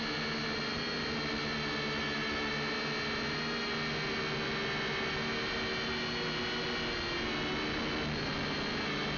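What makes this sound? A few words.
drone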